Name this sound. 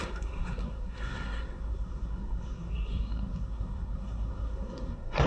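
nerf blaster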